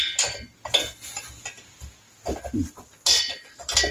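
Sharp metallic clinks and rattles of a steel rocker arm being wiggled and knocked about inside a Norton Commando's alloy cylinder head as it is worked loose. Two louder ringing clinks stand out, one right at the start and one about three seconds in, with lighter knocks between.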